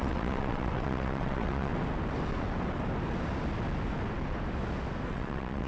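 Delta IV Heavy rocket's three RS-68 engines firing during ascent: a steady, deep rumbling noise that eases slightly in level.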